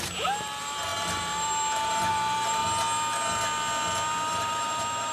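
Milwaukee cordless electric leaf blower spinning up with a quick rising whine about half a second in, then running at a steady high pitch. It is blowing air into the bottom of a barrel grill's charcoal fire to raise the heat.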